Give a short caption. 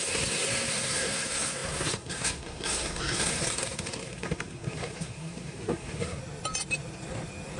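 Woodworking tools working wood.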